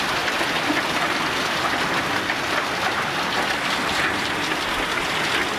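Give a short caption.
Hailstorm: hail and heavy rain pelting the ground and parked cars, a steady dense patter of countless small impacts.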